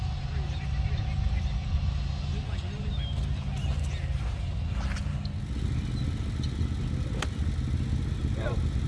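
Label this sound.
golf shot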